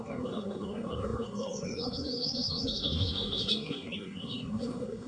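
A songbird sings a fast trill of rapid high notes that steps downward and ends in a short flourish, after a few scattered chirps. Underneath is a faint steady hum of honeybees.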